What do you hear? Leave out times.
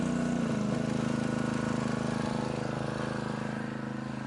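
Engine running steadily.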